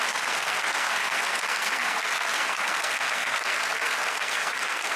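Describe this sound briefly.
Large crowd applauding: a dense, steady clatter of many hands clapping.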